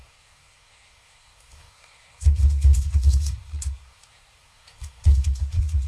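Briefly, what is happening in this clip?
Typing on a computer keyboard in irregular spurts.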